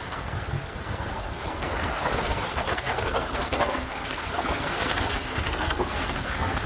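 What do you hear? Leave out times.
A car driving along a mountain road: a steady low engine and road rumble, with wind buffeting the microphone.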